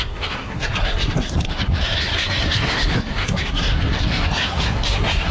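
A flock of gulls calling and flapping close by, a dense chorus of harsh cries and wingbeats over a steady low rumble.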